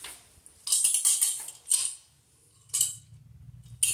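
A few short bursts of rubbing and scraping, with light metallic clinks, from cleaning buildup off the copper tub-spout pipe.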